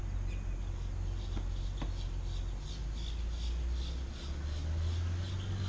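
A repeated high-pitched chirp, about three a second, over a steady low rumble, with a couple of faint clicks near the start.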